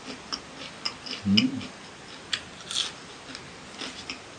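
Close-miked chewing of crisp fried cassava: a steady run of small crunches and wet mouth clicks, with a short low hum about one and a half seconds in.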